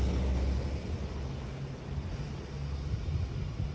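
Red DB Regio multiple-unit train running past close by: a low rumble that is loudest at the start and fades steadily as the train draws away.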